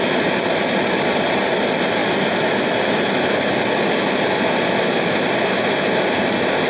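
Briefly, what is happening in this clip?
Hand-held gas torch burning with a steady, even hiss as its flame heats a copper cable lug until the lug is hot enough to melt the solder fed into it.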